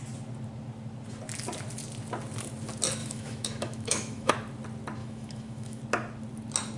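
Phillips screwdriver driving a screw into a flat-screen TV's stand leg by hand: irregular small metallic clicks and crinkling of the plastic wrap around the leg, over a steady low hum.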